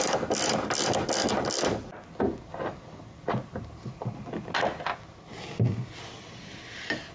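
Socket ratchet wrench clicking rapidly for about two seconds as it spins out a 14 mm seat-belt anchor bolt, then scattered light metallic clicks and a knock as the loose bolt and belt anchor are handled.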